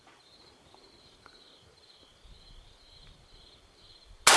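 Crickets trilling steadily, then about four and a half seconds in a single loud shot from an AR-style .223 rifle firing a MagTech 77-grain round, its echo dying away.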